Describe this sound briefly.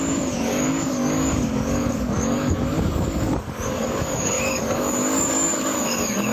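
A car engine revving hard with its tyres squealing in a burnout.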